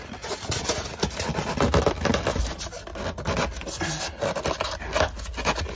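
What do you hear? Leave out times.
A foil-taped craft-foam airflow insert rubbing and scraping against the air conditioner's housing as it is pushed up into a tight-fitting opening, with a few sharp knocks.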